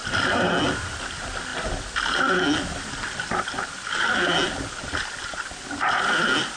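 Rhythmic oar strokes on a wooden river boat, four in all, about one every two seconds: the wooden oar creaking as it pulls, with the blade splashing through the water.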